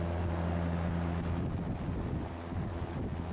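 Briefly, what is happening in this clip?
General Electric W-26 window box fan started on high.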